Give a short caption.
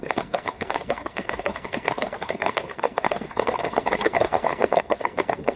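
Tennessee Walking Horse mare's hoofbeats.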